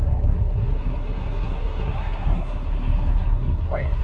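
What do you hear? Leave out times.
City street traffic on a slushy road: a steady low engine rumble.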